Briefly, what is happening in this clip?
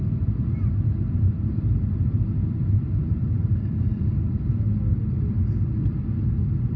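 Boeing 777-300ER cabin noise heard from a window seat during the descent to landing, with the flaps extended. It is a steady low rumble of airflow and engine drone, with a faint steady tone above it.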